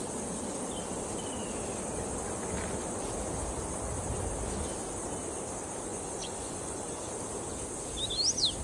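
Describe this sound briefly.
Steady high-pitched drone of insects in dry bush.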